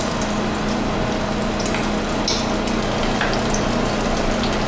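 Battered onion rings frying in hot oil in a pot: a faint, even sizzle with a few small crackles, the blanching first fry that cooks the onion inside.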